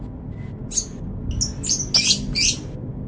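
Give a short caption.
Male kolibri ninja sunbird singing in its cage.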